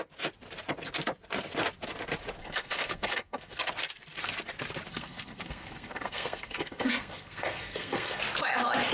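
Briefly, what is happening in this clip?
A long cardboard shipping box being torn and pried open by hand, a dense run of irregular snaps, rips and rustles of cardboard and packaging.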